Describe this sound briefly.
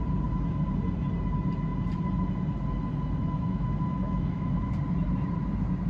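Siemens Inspiro metro train running, heard from inside the car.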